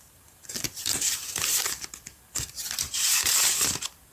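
Foil trading-card pack torn open and crinkled: faint scattered crackles, with a longer tear past the middle.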